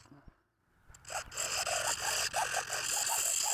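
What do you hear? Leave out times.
Micro servos of an E-flite UMX Pitts RC biplane buzzing in short repeated bursts as the control surfaces are worked during a pre-flight control check.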